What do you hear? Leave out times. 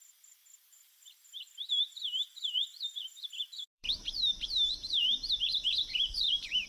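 Ultramarine grosbeak (azulão) singing.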